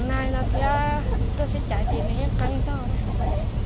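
Steady low rumble of a vehicle's engine and tyres on a wet road, heard inside the cabin while driving. A person's voice sounds over it in the first second or so and in snatches after.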